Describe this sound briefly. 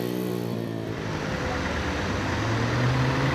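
Audi performance car engines revving and accelerating in a string of short clips.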